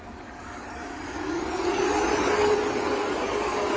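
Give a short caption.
Electric Amtrak Acela Express trainset, first generation, moving past at a station platform.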